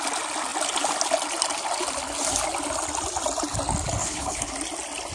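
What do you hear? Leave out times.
Small, shallow woodland stream running over a muddy bed: steady trickling and babbling water.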